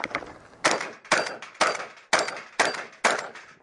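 Six shotgun shots fired in quick succession, about half a second apart.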